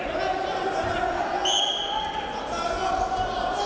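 A referee's whistle sounds once, a short steady high blast about halfway through. Around it are dull thumps of the wrestlers' bodies and feet on the mat, and raised voices.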